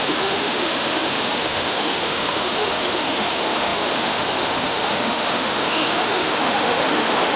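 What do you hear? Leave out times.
Waterfall cascading down a terraced rock face into a stream, a steady, even rush of water.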